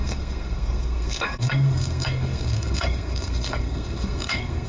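Kitchen scissors snipping green onion stalks: a string of sharp clicks, one cut roughly every half second to second, irregularly spaced.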